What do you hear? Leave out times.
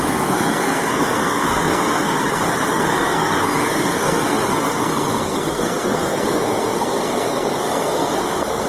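Water cascading over a concrete ledge into a small concrete-lined stream channel.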